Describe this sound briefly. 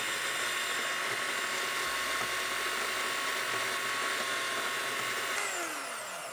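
WPM Welhome Pro ZD-10T conical burr coffee grinder running loud and steady with a high motor whine, grinding out cleaning tablets to clear coffee oils from the burr chamber.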